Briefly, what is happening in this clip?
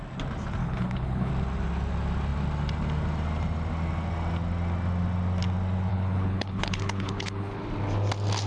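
Jeep Comanche pickup engine heard from inside the cab while driving.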